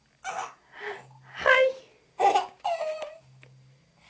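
Six-month-old baby vocalizing in about five short high-pitched squeals and babbles.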